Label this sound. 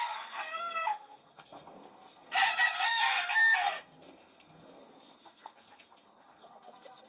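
rooster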